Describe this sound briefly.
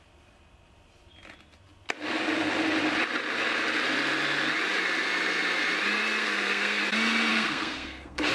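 Personal bullet-style blender with a stainless-steel motor base blending roasted red peppers and tomatoes into a smooth sauce.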